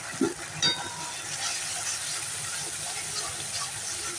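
Tomato masala and spice powders sizzling in oil in a metal kadhai, a steady frying hiss. There is a sharp metallic clink about a second in, and later the spatula scrapes and ticks against the pan as the masala is stirred.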